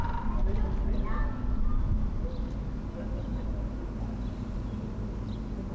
from/behind window, Mladinska, Maribor, Slovenia - spring, woodpecker
16 March 2014, 10:04